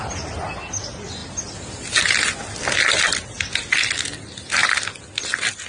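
Irregular crunching footsteps on dry rubble and charred debris, a dozen or so short steps from about two seconds in, over near-silence.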